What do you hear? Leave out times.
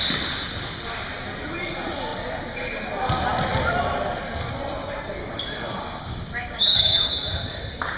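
A volleyball being hit and bouncing on a hardwood gym floor, heard as irregular sharp knocks that echo in a large hall.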